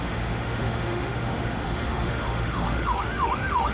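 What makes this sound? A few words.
siren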